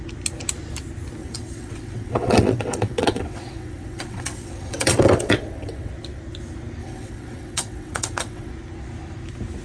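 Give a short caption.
Hand tools and sockets being handled at a workbench: scattered metal clicks, taps and clinks.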